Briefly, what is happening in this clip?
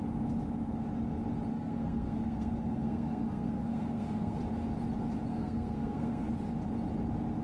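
Class 158 diesel multiple unit running steadily at speed, heard aboard: a steady engine and transmission hum over rumble from the wheels and track.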